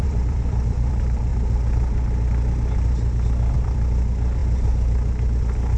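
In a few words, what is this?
airplane engine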